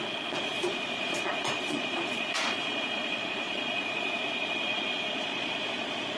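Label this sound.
scissors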